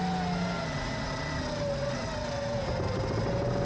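Off-road Toyota 4x4 being winched up a muddy bank: a high whine slowly falls in pitch over a steady engine hum, and a short rattling clatter comes about three seconds in.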